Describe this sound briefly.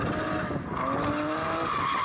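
BMW drift car sliding sideways through a corner.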